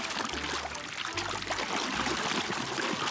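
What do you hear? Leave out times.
Muddy water sloshing and splattering, with many small wet clicks, as a plastic toy gun is swished and scrubbed by hand through a shallow pool of mud.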